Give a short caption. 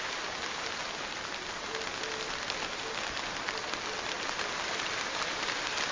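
Steady rain falling.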